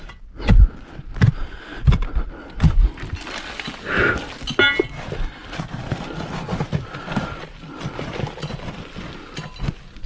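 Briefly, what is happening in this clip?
Digging among stones and tree roots: irregular knocks and thuds with some cracking and crumbling as rock and earth are worked loose.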